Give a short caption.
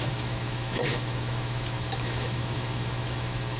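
Computer mouse clicking a few times at scattered moments.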